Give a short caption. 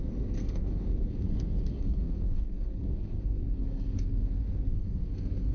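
Airbus A320-family jet rolling down the runway just after landing, heard from inside the cabin: a loud, steady low rumble of engines and wheels on the runway.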